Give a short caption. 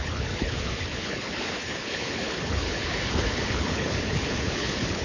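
Ocean surf breaking and washing in steadily, with wind gusting on the microphone as a low rumble.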